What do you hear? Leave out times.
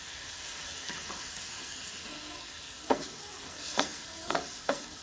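Onions, green chillies and ground spices sizzling in a metal frying pan, with a steady frying hiss.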